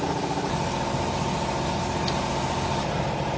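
An electric machine motor and pump running steadily with a fast pulsing hum and a few steady tones, which shift slightly about half a second in.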